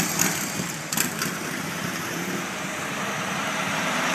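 Motor coach diesel engines running as the buses pull out, with a few short hissing bursts in the first second and a half. The engine sound grows louder toward the end as a coach passes close by.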